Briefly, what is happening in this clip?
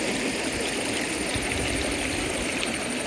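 Water running and trickling over rocks in a shallow stream, a steady even rush.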